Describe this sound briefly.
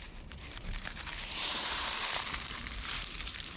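Rustling, crinkling noise in two swells.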